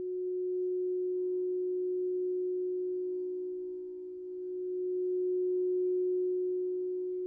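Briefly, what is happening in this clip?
Frosted quartz crystal singing bowls sung by mallets circled around their rims.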